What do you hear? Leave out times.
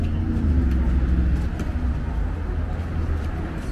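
Outdoor street ambience.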